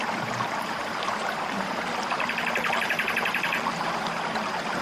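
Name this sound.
bulbul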